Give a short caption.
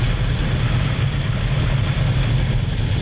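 Sports motorcycle engine running at road speed with wind rush.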